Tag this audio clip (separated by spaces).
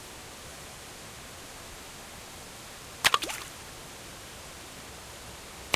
stone quarry waterfall near rocks falling smash